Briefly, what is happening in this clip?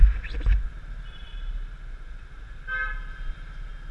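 Motor scooter riding through city traffic.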